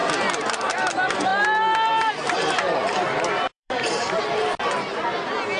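Football crowd in the stands shouting and cheering, many voices overlapping, with one long held shout about one and a half seconds in and sharp claps or clicks. The sound cuts out for a moment about three and a half seconds in.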